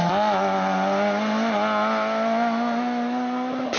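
Rally car engine held at high revs under hard throttle on a gravel stage: a loud, steady engine note that wavers and creeps slightly higher in pitch.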